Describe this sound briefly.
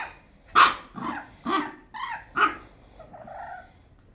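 French bulldog puppy barking in play while tugging and snapping at a toy in a person's hand: a quick, irregular string of about a dozen short, high barks and yaps.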